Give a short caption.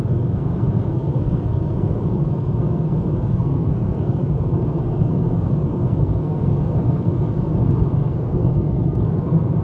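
Steady road and engine rumble of a car driving at expressway speed, heard from inside the cabin.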